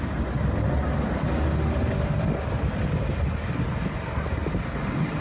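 Twin diesel engines of a Severn-class RNLI lifeboat running as it manoeuvres slowly off a pontoon, a steady low rumble, with water gushing from its hull outlets and wind buffeting the microphone.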